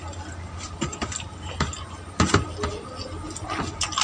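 Eating by hand: chewing, and fingers mixing rice on a plate, heard as a scatter of small clicks and smacks, the loudest about two and a half seconds in.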